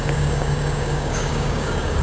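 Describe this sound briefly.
Car engine idling steadily.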